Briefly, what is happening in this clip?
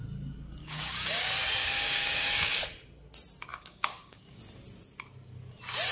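Makita 12 V cordless drill-driver backing screws out of a plastic electrical box.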